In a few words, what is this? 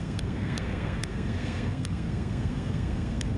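computer clicks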